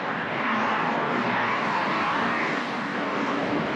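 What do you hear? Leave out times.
Steady road traffic from the nearby highway bridge, a continuous rush of tyres and engines that rises and fades gently as vehicles pass.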